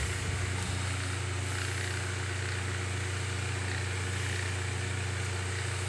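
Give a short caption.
Hawaiian Breeze 9-inch table fan (2023 remake) running steadily on low speed: a low motor hum under an even rush of air from the blades.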